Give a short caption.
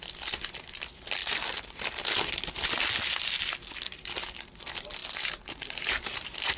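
Foil wrappers of Totally Certified basketball card packs crinkling and tearing as they are ripped open and peeled apart by hand, an irregular rustle with sharp crackles.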